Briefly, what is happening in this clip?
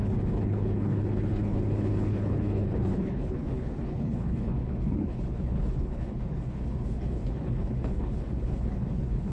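Car engine and road noise heard from inside the cabin while driving: a steady low hum whose pitch climbs slowly.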